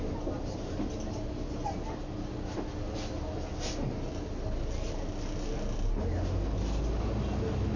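Bus interior: the diesel engine running under a steady hum, with scattered clicks and rattles from the bodywork and fittings. The engine sound grows fuller and louder in the second half, with a brief swell about six seconds in, as the bus pulls away.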